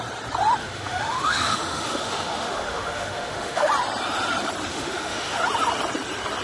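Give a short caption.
Traxxas Rustler 4x4 VXL radio-controlled truck's brushless electric motor whining, its pitch rising and falling again and again as the throttle is worked.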